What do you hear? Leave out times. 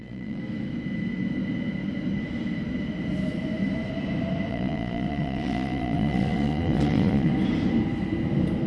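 Class 378 Electrostar electric multiple unit pulling away, heard from inside the carriage.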